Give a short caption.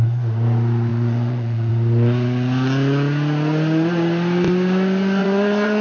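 Renault Clio race car's engine revving hard and easing off as it threads a cone slalom. Its pitch rises and falls in long sweeps.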